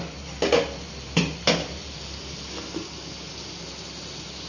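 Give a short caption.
Spatula knocking and scraping against a pan as a thick boneless chicken fry is stirred.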